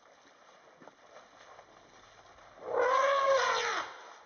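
African elephant trumpeting once, a loud call of about a second that rises and then falls in pitch. It is given with ears spread and trunk raised, as a threat display toward the vehicle.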